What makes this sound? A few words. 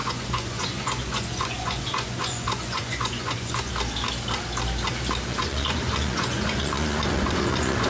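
wall clock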